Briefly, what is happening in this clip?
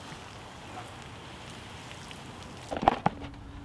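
Camping gear being handled and packed away.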